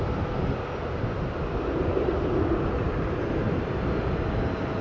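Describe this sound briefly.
Boeing 757-200 jet airliner landing and rolling out along the runway.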